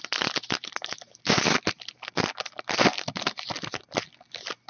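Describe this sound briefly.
A 2014 Topps Gypsy Queen baseball card pack's wrapper being torn open and crinkled by hand.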